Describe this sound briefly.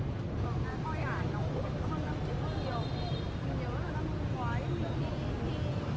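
A young woman talking over a steady low rumble of street traffic.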